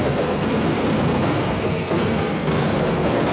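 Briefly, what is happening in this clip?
Mascletà firecracker barrage: a dense, unbroken rattle of rapid firecracker explosions, very loud throughout.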